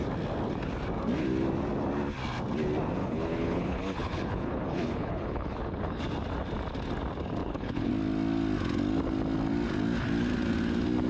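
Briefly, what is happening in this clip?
Off-road racing motorcycle engine revving up and down over and over as the rider opens and closes the throttle through the course, over a steady rushing noise.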